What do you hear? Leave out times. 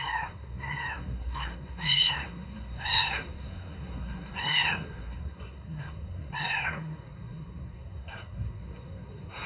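A small kitten mewing over and over.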